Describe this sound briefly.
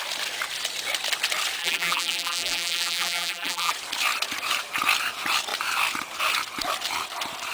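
Two bulldogs moving through a shallow muddy stream and wet grass, with splashing, rustling and dog noises.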